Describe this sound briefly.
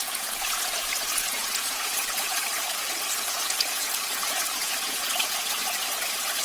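A small stream flowing: a steady, even rush of running water full of little trickles.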